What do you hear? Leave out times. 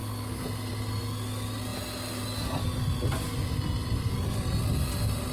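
Electric fishing reel winding in a hooked fish under heavy load, its motor whine slowly rising and falling in pitch as the fish pulls against it, over a steady low hum.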